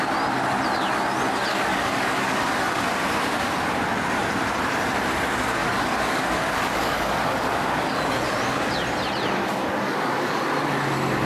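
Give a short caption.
Road traffic.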